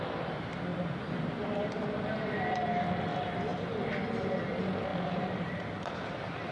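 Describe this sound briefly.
Background murmur of voices from players and spectators around the ground.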